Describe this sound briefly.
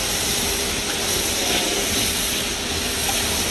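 Small Cuban sugar-mill steam locomotive working: a steady hiss of steam with a slow, regular beat and a held steady tone.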